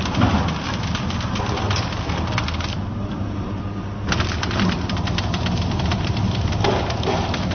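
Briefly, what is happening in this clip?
Multi-snack flow-pack wrapping machine running: a steady motor hum under a busy clatter of conveyor and sealing mechanism, with scattered clicks.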